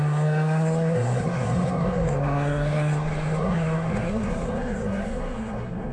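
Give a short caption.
Straight-piped Toyota GR86's 2.4-litre flat-four exhaust while driving, its pitch rising slowly under light acceleration.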